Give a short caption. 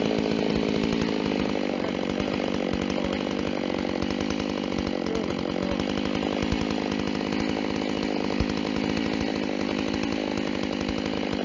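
FarmerTec G388 chainsaw, a copy of the Stihl MS380 with its 72cc two-stroke engine, running hard while it cuts rounds off a log.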